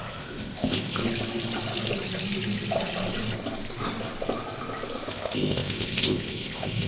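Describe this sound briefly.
Water from a bathroom tap running steadily into a sink.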